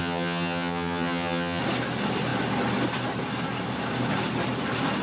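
Fendt 207 V tractor running under load at about 1600 rpm, driving a 2 m flail mulcher through its PTO while the mulcher shreds grass at speed; a steady mechanical din of engine, rotor and gearbox.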